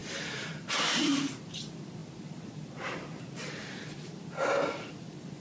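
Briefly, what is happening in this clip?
A man breathing hard while holding bodybuilding poses: four forceful huffs of breath.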